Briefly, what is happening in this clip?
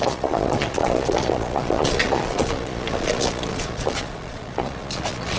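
Footsteps on a hard floor, a run of short, uneven clicks and knocks.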